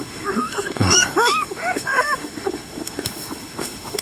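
Newborn puppies whimpering in a run of short, high squeaks in the first half, then falling quiet.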